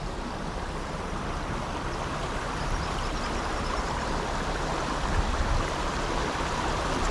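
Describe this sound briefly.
Four-wheel drive wading across a flooded causeway: a steady rush of water churning against the wheels and body, with the engine running low underneath.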